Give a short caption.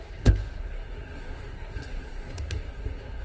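Pliers and locking pliers clicking and knocking against the metal gear and threaded lead screw of an electric bed actuator as the parts are gripped and turned.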